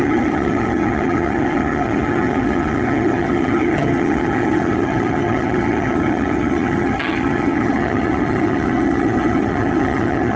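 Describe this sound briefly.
Dental lab dust extraction box running steadily, its suction motor giving a constant whir.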